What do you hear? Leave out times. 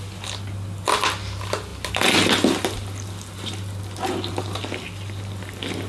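Green grapes being crushed under rubber wellington boots: irregular wet squelches and pops as the boots step and twist on them, with two heavier thuds of a boot coming down, over a low steady hum.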